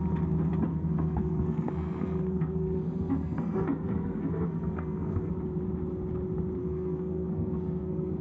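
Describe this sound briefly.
Tata Hitachi crawler excavator's diesel engine running steadily under working load, with scattered knocks and clatter of the steel bucket on rock and loose stones.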